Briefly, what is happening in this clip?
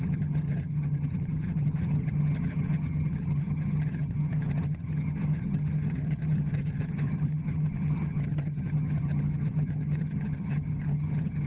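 Loud, steady wind rumble on the microphone of a GoPro mounted on a road bike's handlebars, riding at race speed in a pack.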